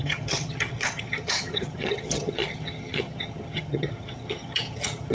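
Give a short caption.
Close-miked crunching and chewing of raw baby carrots dipped in hummus.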